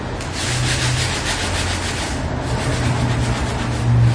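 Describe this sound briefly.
A sponge scrubbed by hand back and forth over a wooden parquet floor: steady, rapid rubbing strokes, with a few short pauses between bouts.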